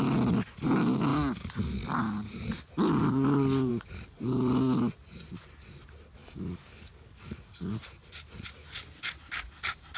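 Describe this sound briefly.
Dogs play-growling over a rope toy in a tug-of-war.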